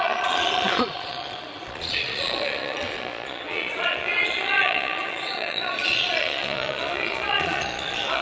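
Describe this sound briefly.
A handball bouncing and being dribbled on a wooden sports-hall floor, with players' and spectators' voices throughout, all echoing in a large hall.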